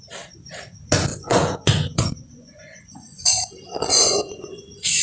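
Hands patting and pressing a warm sesame-jaggery mixture on a wooden rolling board: a run of short slaps and knocks, with a brief hissing rustle near the end.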